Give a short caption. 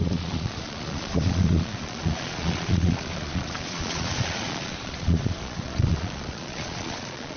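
Wind buffeting the microphone in irregular gusts over the steady wash of sea waves on the shore.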